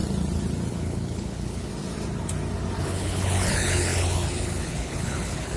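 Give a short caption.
Road traffic going past.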